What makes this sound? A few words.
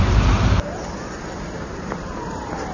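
building fire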